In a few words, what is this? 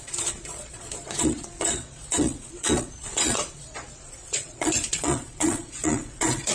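dishwasher parts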